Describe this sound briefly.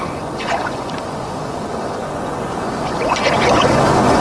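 Water splashing and sloshing as a hooked fish is drawn to the side of an inflatable float tube.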